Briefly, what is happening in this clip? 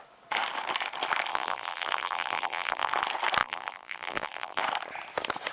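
Clear plastic packaging bag crinkling as hands handle it and pick at its seal.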